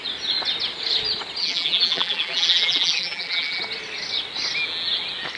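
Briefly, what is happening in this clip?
Many songbirds singing together in a continuous chorus of overlapping chirps, trills and phrases.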